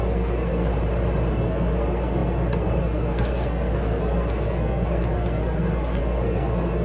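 A steady machine hum, with a few faint, light ticks as thin plastic picks are worked in under the edge of an iPad Pro's glass screen.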